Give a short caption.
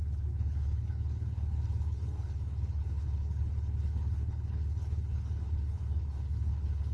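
Ford Explorer's engine idling steadily, a continuous low rumble.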